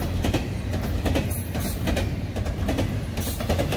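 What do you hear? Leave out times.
Double-stack intermodal freight cars rolling past close by: a steady loud rumble of steel wheels on rail, with irregular clicks and clacks as the wheels cross rail joints.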